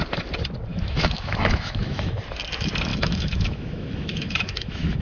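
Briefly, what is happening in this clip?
Fly reel clicking rapidly as its handle is turned to wind in line, over wind buffeting and water lapping against the raft.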